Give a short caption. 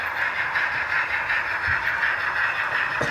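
OO gauge model trains running on the track, a steady whirring rumble of the small electric motors and wheels on rail.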